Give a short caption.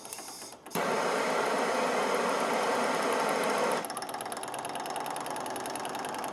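Small beta-type Stirling engine running with a fast, even mechanical ticking.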